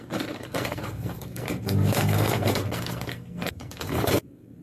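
Plastic and paper shopping bags and packaging crinkling and rustling as items are unpacked and set down on a desk, with a fast run of clicks and taps. It stops abruptly about four and a half seconds in.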